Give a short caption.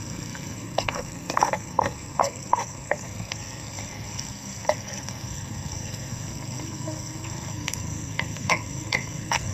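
Insects chirring in a steady, high, even drone.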